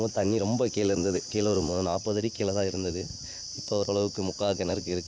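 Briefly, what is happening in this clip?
A steady high-pitched insect chorus, with a person talking over it.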